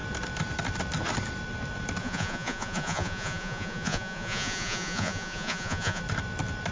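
Typing on a computer keyboard: irregular key clicks in short runs, with a brief pause a little past the middle.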